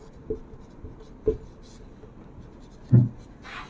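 Marker pen writing on a whiteboard: faint, short strokes and taps, with a short low sound about three seconds in.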